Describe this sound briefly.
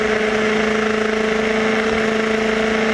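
Tamiya radio-controlled buggy running on the road: its electric motor and gears whine at a steady pitch, dipping briefly a few times as it slows and picks up again, over a constant hiss of tyre and road noise.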